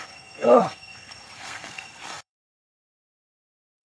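A person's short vocal cry just under a second in, amid the scuffle. Faint outdoor background with a steady high thin tone follows, and the sound cuts off to dead silence about two and a half seconds in.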